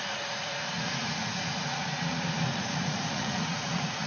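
Jet engine of a jet-powered vehicle running up, a low, noisy rumble that grows louder about a second in, with a faint steady whine above it.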